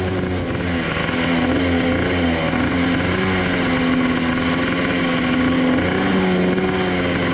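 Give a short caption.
Close-up onboard sound of a Rok Shifter kart's 125cc two-stroke engine running at low revs under light throttle, its pitch stepping up and down.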